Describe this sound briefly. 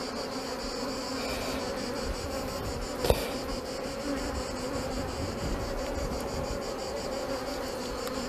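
Honeybees from an open hive buzzing in a steady hum.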